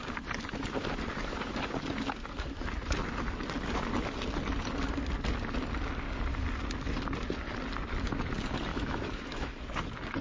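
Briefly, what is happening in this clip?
Mountain bike riding on a rocky dirt trail: tyres rolling and crunching over dirt and rock, with the rider breathing hard on the climb.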